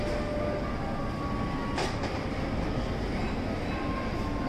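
Steady background din of a busy shopping mall at a food counter, with one sharp clack about one and a half seconds in.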